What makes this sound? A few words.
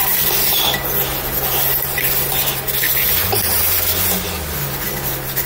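cloth rubbing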